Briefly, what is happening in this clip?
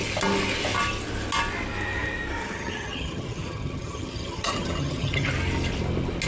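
Potato fries deep-frying in oil in a metal wok, a steady soft sizzle. A perforated skimmer stirs them, with several sharp clicks as it knocks against the wok.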